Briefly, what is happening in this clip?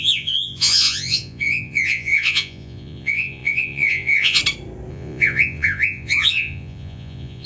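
Oriental magpie-robin (kacer) singing vigorously: a fast run of short, varied whistles and chirps mixed with harsh notes, with a brief pause early on.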